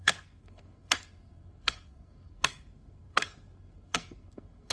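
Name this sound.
hoe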